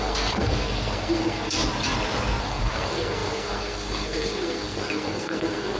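Hot oil faintly sizzling and crackling in a wok as fried samosas are lifted out, with sharp clinks of a metal skimmer against the pan about a half and one and a half seconds in.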